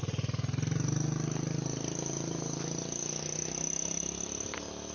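A vehicle engine running with an even low pulse. It is loudest about a second in and then slowly fades as it moves off, with a thin high whine over it in the middle.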